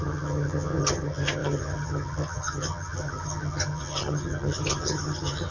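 Car engine running, heard from inside the cabin as a steady low hum. About one and a half seconds in, the drone changes as the car moves off. A few light clicks are scattered through it.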